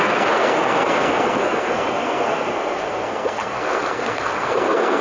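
Small waves washing over and draining off shoreline rocks: a surge of surf at the start that fades away, with a single light click a little past the middle.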